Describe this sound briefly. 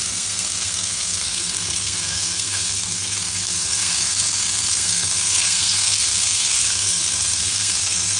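Fish pieces sizzling steadily in hot oil in a frying pan.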